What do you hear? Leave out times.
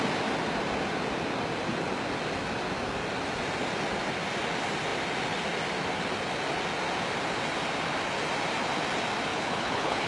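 Steady rushing noise of sea surf and wind on the microphone along an open shore.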